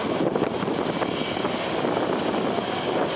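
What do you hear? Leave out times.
Jet airliner's tail-mounted engines at takeoff thrust: a loud, steady roar of jet blast aimed straight at the listener.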